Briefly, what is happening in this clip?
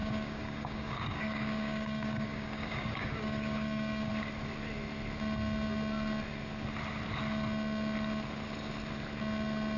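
Shallow stream running over rocks.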